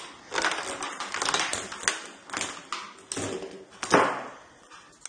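Handling noises around a plastic water-filter vacuum cleaner that is not yet switched on: irregular rustles, scrapes and clicks, with one louder knock about three and a half seconds in, as the power cord is unwound and the machine is handled.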